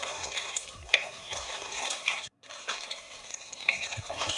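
Wooden spatula stirring and scraping thick mutton curry in an open metal pressure cooker on the flame, the masala sizzling wetly as it is sautéed. The sound cuts out for a moment about halfway through.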